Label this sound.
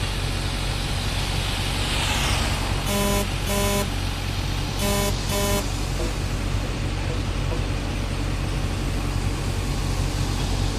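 backhoe loader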